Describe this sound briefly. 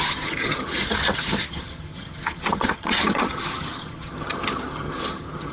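Irregular rustling and scraping with scattered sharp, light knocks: the handling sounds of planting work.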